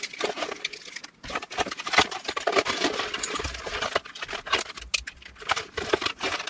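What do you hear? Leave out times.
Irregular rustling, crinkling and many small clicks of close-up handling work, with no motor running.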